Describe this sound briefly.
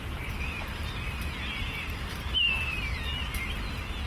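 Scattered short chirps and calls from a flock of small birds on overhead wires, faint over a steady low rumble.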